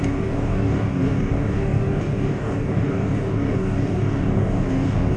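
Valtra tractor's diesel engine running at a steady drone, heard from inside the cab, with the sand sweeper attachment working.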